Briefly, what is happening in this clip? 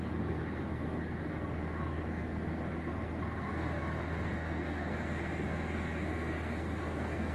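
Airplane engine noise heard inside the cabin in flight: a loud, steady drone with a deep hum underneath and a thin, slightly wavering whine on top.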